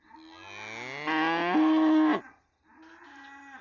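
A cow mooing twice: a long low moo that rises in pitch and swells loud before breaking off, then a second, quieter and shorter moo.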